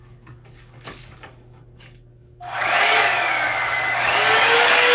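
Handheld hair dryer switched on about two and a half seconds in after a few faint handling clicks, then blowing steadily: a loud rush of air over a motor whine that rises, dips and then holds steady.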